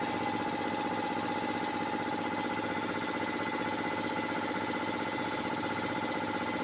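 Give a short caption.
Power Craft 3 hp twin-cylinder electric air compressor running steadily, pumping air into its 120-litre tank with a steady hum and whine.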